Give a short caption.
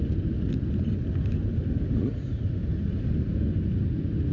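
Several motorcycle engines idling and pulling away slowly past at close range as a group sets off, a steady low rumble.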